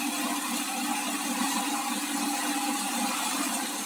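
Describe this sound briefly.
Farmtrac 60 tractor's three-cylinder diesel engine running steadily under load as the tractor sits stuck, its rear wheel dug into loose grey sand.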